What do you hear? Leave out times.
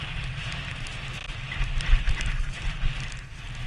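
Wooden sledge runners scraping and hissing over packed snow at speed, over a low rumble, the loudness rising and falling unevenly with a few short cracks.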